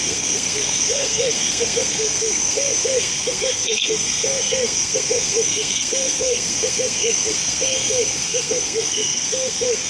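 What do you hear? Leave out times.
Natural outdoor ambience: a steady high insect drone with small birds chirping over and over, and a couple of sharp clicks.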